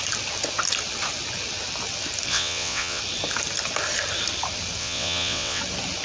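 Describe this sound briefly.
Close-up chewing and mouth sounds of someone eating rice, chapati and vegetable curries by hand: irregular wet smacks and clicks, a few louder than the rest, over a low steady hiss.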